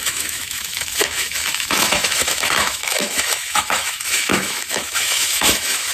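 Wrapping crinkling and rustling in the hands as a small packaged item is unwrapped: a string of irregular crackles and rustles, with a sharper snap near the end.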